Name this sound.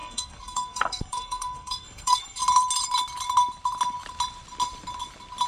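goat bell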